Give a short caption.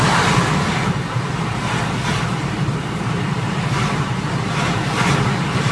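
Car interior road and engine noise picked up by a dashcam: a steady low rumble.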